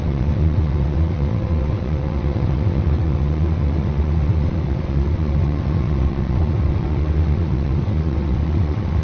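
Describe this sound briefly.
Boeing 777-300ER cabin noise on approach with flaps extended, from a seat over the wing: a steady low rumble of airflow and the GE90-115B engines, with faint steady humming tones above it.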